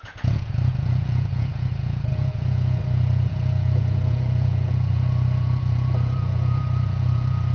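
Yamaha MT-09's three-cylinder engine, breathing through an Akrapovic Racing Line titanium exhaust, fires up about half a second in and then runs at a steady idle with an even low pulse.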